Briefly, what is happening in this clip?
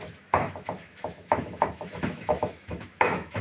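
Wooden pestle pounding and mashing the paste for gazpacho majado in a bowl.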